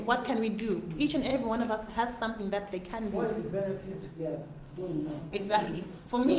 VHS, Hamm, Germany - Everyone has something to give...
Yvonne's speech: how can we empower ourselves as women....?!
Yvonne Makopa is board member of Yes-Afrika e.V.
July 2014